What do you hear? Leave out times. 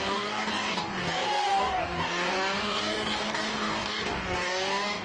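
Car engine revving hard with tyres squealing continuously as the car spins doughnuts in a burnout.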